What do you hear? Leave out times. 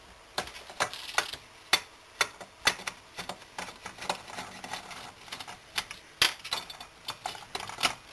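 Irregular clinks, clicks and rattles of hand tools and small metal parts being handled during disassembly.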